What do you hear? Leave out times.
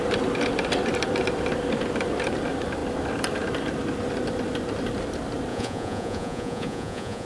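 G-scale model train coaches rolling past, their wheels clicking irregularly over the track joints and points, over a steady motor hum. The hum slowly fades as the train moves on.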